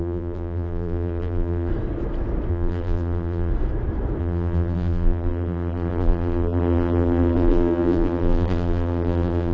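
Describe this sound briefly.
Ninebot G30P electric kick scooter riding along a paved path: steady tyre rumble and wind on the microphone.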